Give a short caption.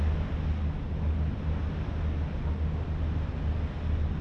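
Harbour ferry's engine running under way with a steady low drone, with wind buffeting the microphone and water rushing along the hull.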